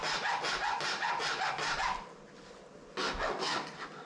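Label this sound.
hand saw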